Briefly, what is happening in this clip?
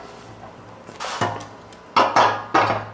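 Steel-on-steel clanks and clinks as a screw-in water-heater-type heating element is fitted into a steel drum's threaded bung and turned with adjustable pliers: a series of sharp knocks, some with a brief metallic ring.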